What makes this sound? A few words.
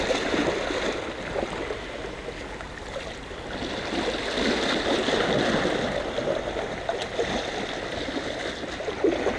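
sea waves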